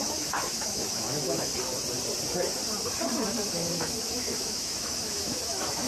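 Steady, high-pitched droning chorus of summer cicadas in the trees, unbroken throughout, with faint chatter of people in the background.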